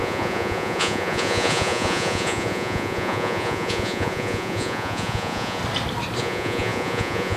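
A steady hum made of a few even tones over a constant hiss. The hum drops out for about a second and a half past the middle, then comes back. Faint scattered clicks and rustles sound now and then.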